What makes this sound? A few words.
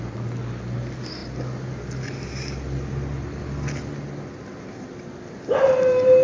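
animal call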